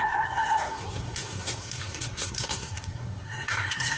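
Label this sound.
rooster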